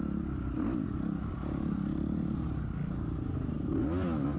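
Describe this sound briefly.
Off-road dirt bike engine heard from on board, revving up and down over and over as it is ridden hard along a twisting dirt trail.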